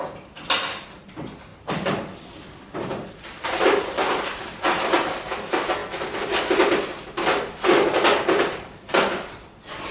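Workshop parts being rummaged through out of view: irregular knocks and clatter, with a longer stretch of scraping and sliding in the middle.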